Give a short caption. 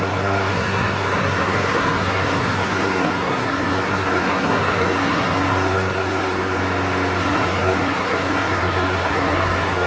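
Vehicle engine running at a steady speed with a constant hum and road noise, heard from inside the vehicle.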